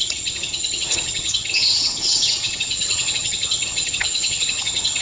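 Insects chirring steadily in the riverbank grass, a high, finely pulsing drone, with a single small click about three and a half seconds in.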